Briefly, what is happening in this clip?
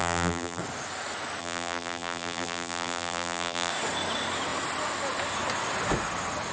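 Roadside traffic noise: a steady hum of vehicles and idling engines.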